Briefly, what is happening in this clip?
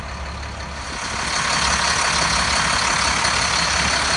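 Diesel engine of a 2006 Sterling Acterra dump truck idling with a steady low rumble.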